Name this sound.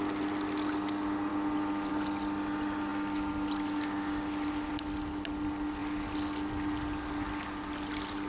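outboard motor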